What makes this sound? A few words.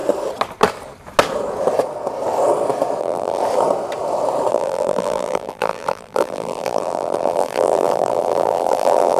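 skateboard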